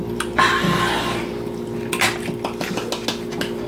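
Clicks and crackles of a plastic blister-pack card being handled, with a rustle early on and a sharp click about two seconds in, over a faint steady hum.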